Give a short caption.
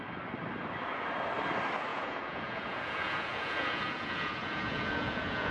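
Antonov An-124's four D-18T turbofan engines running at taxi power: a steady jet roar with a high whine that drifts slowly lower.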